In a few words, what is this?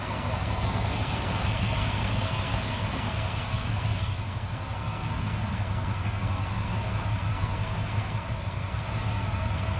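fire truck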